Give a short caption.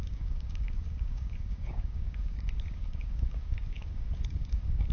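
Poodle eating soft mashed potato salad from a ceramic bowl: continuous wet chewing and licking with small clicks. A steady low rumble runs underneath.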